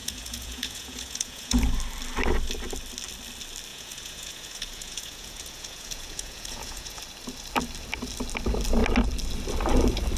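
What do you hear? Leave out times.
Underwater sound through a speargun-mounted camera's housing: low rushing of water in several bursts, with knocks, over a faint steady crackle.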